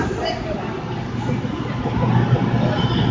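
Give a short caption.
Steady low hum of an inflatable air track's electric blower.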